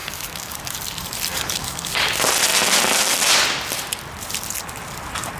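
Category 1 consumer fireworks crackling: a dense fizz of rapid small snaps that swells loudly for over a second about one and a half seconds in, then thins to scattered single pops.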